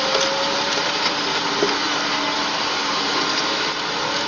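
A steady machine-like whir with faint, slowly rising tones and a few light clicks.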